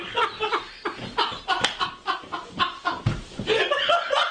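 A man laughing hard in a long, steady run of short bursts of laughter.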